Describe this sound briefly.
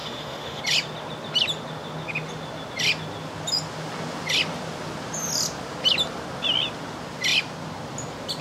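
Small birds chirping.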